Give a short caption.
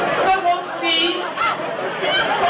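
A woman speaking through a handheld microphone and the hall's sound system, with chatter from the crowd behind her.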